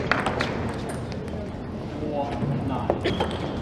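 Table tennis ball being struck by rackets and bouncing on the table in a rally: sharp, irregular clicks, with voices and hall noise behind.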